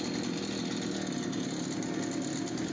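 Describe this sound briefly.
Small two-stroke brush-cutter engine running steadily on a homemade motorized potato hiller.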